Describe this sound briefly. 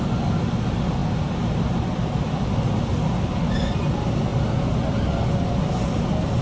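Steady low rumble and hum of electric trains standing at a station platform, heard from inside a passenger car.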